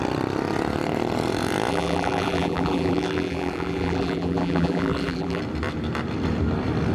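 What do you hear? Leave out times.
Several motorcycle engines running and revving close by, their pitch repeatedly rising and falling.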